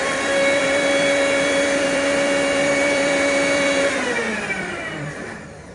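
An electric appliance motor running steadily with a constant hum and whine, then switched off about four seconds in and spinning down, its pitch falling as it fades.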